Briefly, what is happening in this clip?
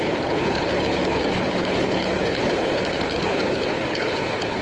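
Buell 1125R motorcycle riding at speed: steady wind and road rush over the bike-mounted camera with the V-twin engine running underneath.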